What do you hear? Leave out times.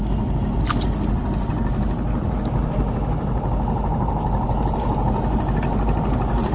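A steady low rumble with faint scattered clicks and rustles while a wet fishing net is picked over by hand.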